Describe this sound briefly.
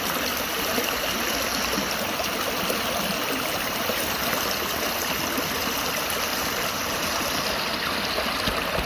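Shallow rocky stream rushing and splashing over boulders and small riffles: a steady, even rush of running water.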